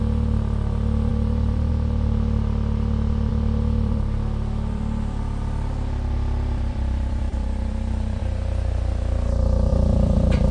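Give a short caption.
VW Golf R's turbocharged 2.0-litre four-cylinder idling steadily through a newly fitted AWE SwitchPath stainless catback exhaust, shortly after a cold start, with a deep, bass-heavy note.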